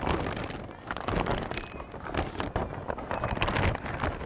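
Clear 6 mil polyethylene greenhouse film rustling and crinkling as it is dragged and pulled over the metal hoops, with many sharp crackles and a louder crackle near the end.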